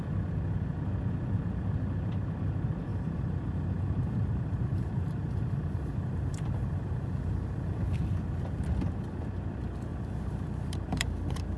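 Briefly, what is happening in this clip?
Car cabin noise while driving slowly: a steady low engine and tyre rumble.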